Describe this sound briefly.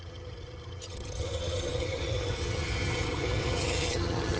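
A 6-inch bench buffer's motor runs steadily with a hum.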